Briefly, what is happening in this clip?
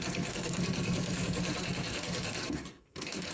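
Sewing machine stitching steadily at a fast even rhythm, sewing a strap onto mesh fabric.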